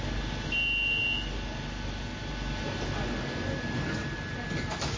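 Inside a Madrid Metro car standing at a platform with its doors shut: a steady low hum of the train's equipment, a short high beep about a second in, a thin steady whine from about two and a half seconds, and a sharp clunk near the end.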